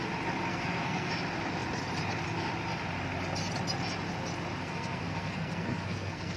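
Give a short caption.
Heavy construction-machine diesel engine running steadily, a constant low engine drone with no breaks.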